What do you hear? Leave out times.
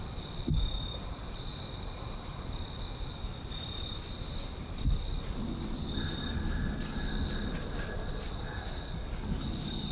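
Whitetail deer stepping through dry fallen leaves.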